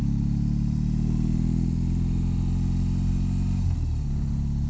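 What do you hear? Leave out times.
Harley-Davidson touring motorcycle's V-twin engine accelerating hard to change lanes and pass a car.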